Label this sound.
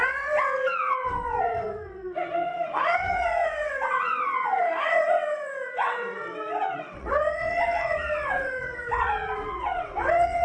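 dog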